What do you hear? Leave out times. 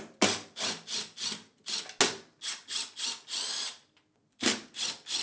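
Cordless power driver fitted with a T15 Torx bit backing screws out of a dishwasher door's metal panel. It goes in about five short runs, each a quick series of sharp rattling pulses with the motor whine rising and falling.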